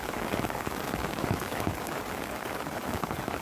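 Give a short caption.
Steady rain falling in a leafy forest.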